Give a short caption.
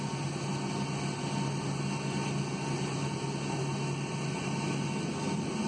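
Boeing 757-200 cabin noise while taxiing, heard from a window seat over the wing: a steady engine and air-system drone with several humming tones.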